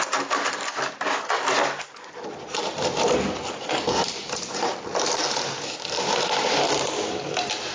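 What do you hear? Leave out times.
Stiff aircraft covering fabric being cut and torn away from a wooden wing's ribs and trailing edge: a dense, irregular run of crackles and snaps.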